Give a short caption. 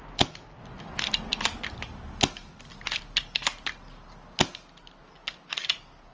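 Spring-powered bolt-action airsoft sniper rifle being cycled and dry-fired: clusters of clacking bolt clicks as the bolt is worked.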